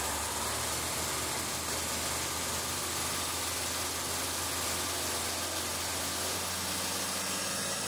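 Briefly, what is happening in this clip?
EVO 100cc paramotor engine running on the ground, steady at a lower speed.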